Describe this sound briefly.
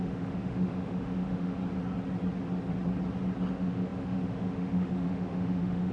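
Steady low electrical hum under a faint even hiss, with a couple of faint ticks.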